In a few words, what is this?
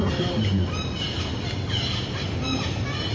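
animal calls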